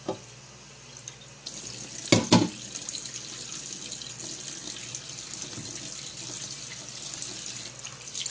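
Water running from a kitchen tap into an enamel pot in the sink, the flow getting stronger about one and a half seconds in and then running steadily. A couple of loud knocks come just after the flow picks up.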